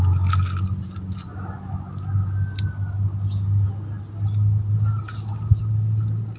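Steady high-pitched drone of insects trilling, with a low rumble underneath and a few light clicks.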